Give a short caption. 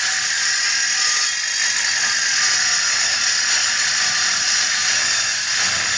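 Evolution Steel Saw 1 metal-cutting circular saw cutting through about 5/16-inch steel plate: a loud, high-pitched cutting noise, the blade pinching in the cut because the saw is not held straight.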